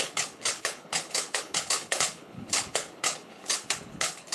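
Nerf Rampage pump-action blaster pumped rapidly in slam-fire, the priming handle sliding back and forth. Its plastic mechanism clacks about four to five times a second.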